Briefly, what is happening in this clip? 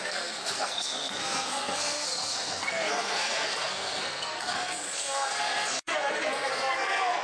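Live basketball game sound echoing in a large gymnasium: a ball bouncing on the hardwood court amid indistinct shouting and chatter from players.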